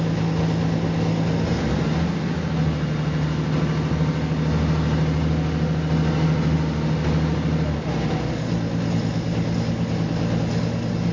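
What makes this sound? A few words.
bus engine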